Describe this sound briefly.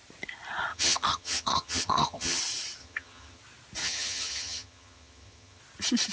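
Short breathy puffs and snuffles through nose and mouth, with a few small mouth clicks, made as a sound for a baby to copy.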